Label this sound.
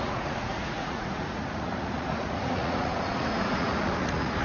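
motorcycle engine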